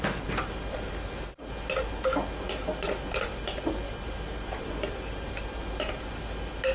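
Metal wire whisk clinking and scraping against a glass mixing bowl in a run of light, irregular taps while thick cake batter is scraped out into the pans.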